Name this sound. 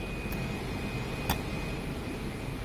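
cycloidal reducer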